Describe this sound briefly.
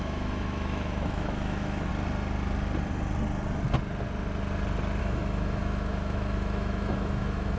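An engine on a small fishing boat running steadily at a constant low hum.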